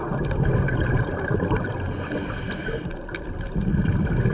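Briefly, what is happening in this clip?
A scuba diver breathing through a regulator, heard underwater.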